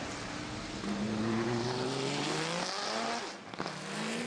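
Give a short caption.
Jaguar XJR-15's 6.0-litre naturally aspirated V12 accelerating hard.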